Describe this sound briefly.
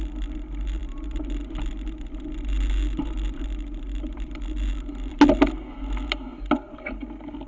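Mountain bike riding over a gravel and dirt track, heard through a handlebar-mounted camera: constant wind and vibration rumble with tyre noise, and sharp knocks and rattles from bumps.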